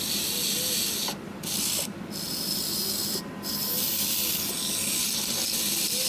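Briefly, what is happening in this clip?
Tiny electric gear motors of a micro-scale RC Liebherr 974 excavator model whirring in short, high-pitched bursts as the boom, arm and bucket move.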